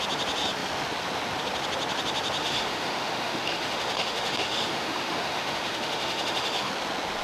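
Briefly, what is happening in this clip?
Forest ambience.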